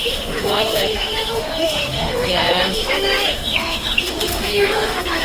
The Lambing Shed, Amners Farm, Burghfield, UK - One of the boys who works on the farm getting into the pen to begin handing out the chicks
One of the boys who works on the farm got into the pen and started handing out the chicks. This is a nice opportunity to hear how the public interact with baby farm animals and I love the tenderness and excitement of the parents and children who have come here to meet the animals.
Reading, UK, 6 May